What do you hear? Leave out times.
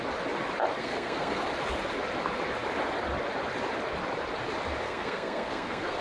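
A steady rush of flowing river water.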